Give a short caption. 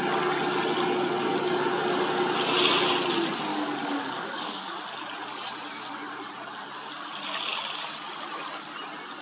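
Tugboat engine running steadily under power.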